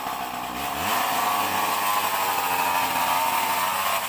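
A small motor running steadily, loud and buzzing.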